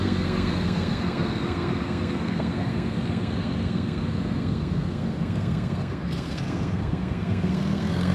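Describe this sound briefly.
Jet engine noise from an Airbus A320-214 with CFM56 turbofans, climbing out overhead.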